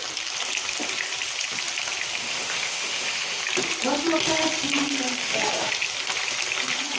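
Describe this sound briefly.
Chicken pieces deep-frying in hot oil in a nonstick pan: a steady sizzle full of small crackling pops, with metal tongs knocking and scraping in the pan as the pieces are turned.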